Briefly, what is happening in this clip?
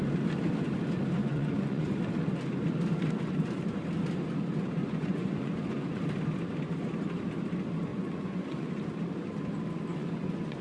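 Airbus A320 jet on its landing rollout, heard inside the cabin: a steady deep rumble that eases slowly as it decelerates. A faint whine falls slowly in pitch, and there are a few short knocks.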